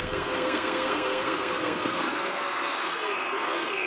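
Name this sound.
electric trimmer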